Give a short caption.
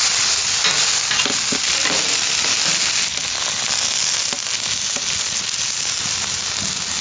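Beef steak and vegetables sizzling hard on the hot griddle plate of a wood-fired fire barrel, with scattered clicks from tongs moving the food.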